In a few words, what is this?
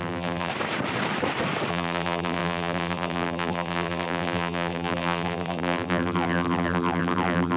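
machine gun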